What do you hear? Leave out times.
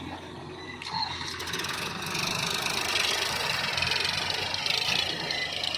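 Diesel engines of a backhoe loader and a farm tractor running under load while mud is loaded and hauled. The sound changes abruptly several times.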